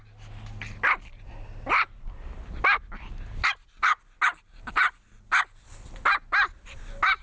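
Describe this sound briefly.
Small spitz-type dog barking over and over in short, sharp, high barks, irregularly spaced and sometimes two or three in quick succession.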